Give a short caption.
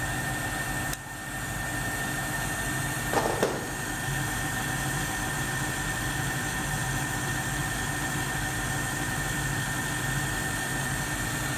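Hardinge HLV-H super-precision toolroom lathe running: a steady motor and drive hum with a high steady whine.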